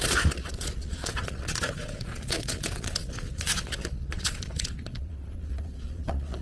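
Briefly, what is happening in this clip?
Plastic packaging crinkling and tearing as it is handled and opened by hand.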